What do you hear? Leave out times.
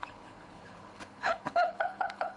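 Short spells of a high-pitched voice broken into quick pulses, tailing off each time, in a small room.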